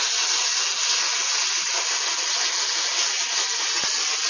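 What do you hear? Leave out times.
A humming tone with a few clicks.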